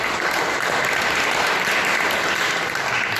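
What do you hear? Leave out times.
Audience applauding.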